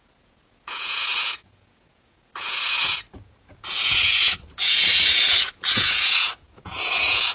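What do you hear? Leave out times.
Barn owl chicks giving their rasping, hissing begging calls, one hiss after another.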